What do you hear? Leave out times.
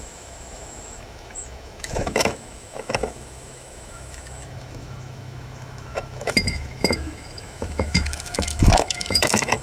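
Birds landing on and feeding from glass jars and a plastic tray: irregular glassy taps and clinks of beaks and claws on glass, with a few louder knocks.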